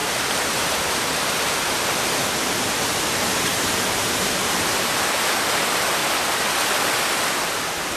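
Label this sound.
water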